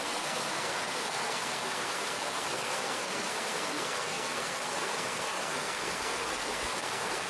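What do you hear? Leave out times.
Steady rush of a small two-tier waterfall, about 7 m high, pouring into its pool: an even, unbroken sound of falling water.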